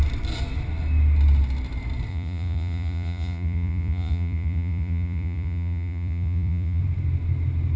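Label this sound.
ATV engine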